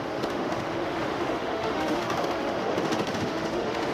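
Miniature park train rolling along its narrow-gauge track, heard from aboard a passenger car: a steady rumble of wheels on rail with a few light clicks in the middle.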